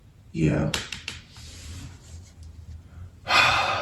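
A person's breathy sigh near the end, lasting under a second, after a few faint clicks.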